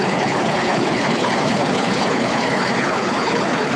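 An amusement-park plane ride, a red replica propeller plane hung from a rotating arm, passing low overhead with a steady mechanical running noise.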